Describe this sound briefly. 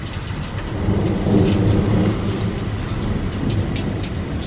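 Thunder rumbling low over steady rain.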